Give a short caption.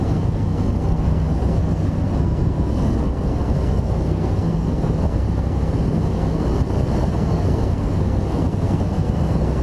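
2002 Formula 292 Fastech powerboat running at speed: a steady low engine drone under rushing water from the hull and wind buffeting the microphone.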